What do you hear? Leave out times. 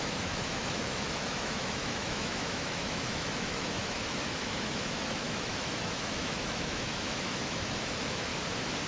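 River in flood rushing through rapids: a steady, unbroken hiss of churning whitewater.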